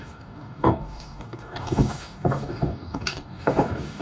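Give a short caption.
Wood chisels being lifted out of a cardboard box and set down one by one on a wooden workbench: irregular clacks and knocks.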